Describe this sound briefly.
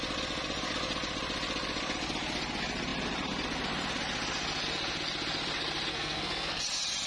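Engine-driven circular sawmill blade ripping a log lengthwise, a steady loud running noise of engine and blade biting the wood.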